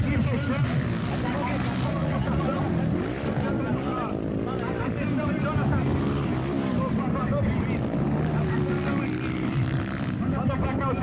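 Motocross motorcycle engines revving hard and easing off as the bikes ride over the dirt track's jumps, their pitch rising and falling over and over, with more than one bike running at once.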